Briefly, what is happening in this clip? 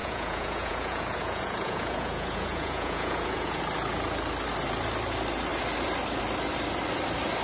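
Rescue helicopter flying in and hovering close by: steady rotor and turbine noise that grows gradually louder as it nears.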